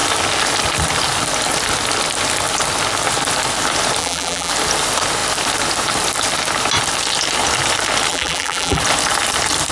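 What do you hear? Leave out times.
Bulgur, potato and minced-meat croquettes deep-frying in hot oil: a steady sizzle with fine crackles and pops. A few sharp clicks of a utensil against the pan stand out as the pieces are turned.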